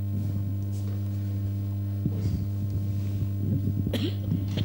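Steady low electrical hum from the hall's sound system, with irregular soft knocks and rustles that grow busier over the last two seconds and a sharp click about four seconds in.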